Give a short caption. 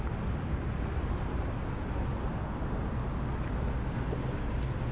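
Car driving along, with steady road noise and a low engine hum.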